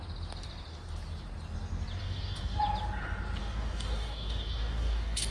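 Birds chirping in short rapid trills, several times, over a steady low rumble of outdoor background noise, with a single sharp click near the end.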